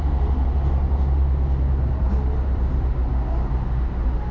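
Baltimore Light Rail car running along the track, heard from inside the car: a steady low rumble.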